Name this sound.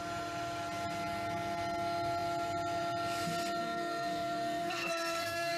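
CNC router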